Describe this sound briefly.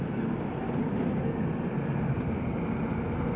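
Wild mouse roller coaster car being hauled up the chain lift hill: the lift chain and track give a steady mechanical rumble and rattle.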